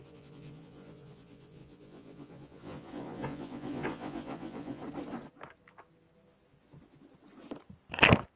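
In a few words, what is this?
marker on paper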